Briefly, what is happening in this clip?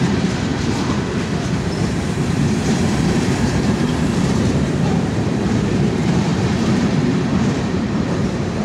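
Empty open-top hopper cars of a long freight train rolling steadily past close by, a continuous rumbling rattle with wheels clicking irregularly over the rail joints.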